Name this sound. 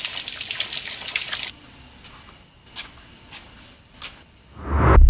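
faucet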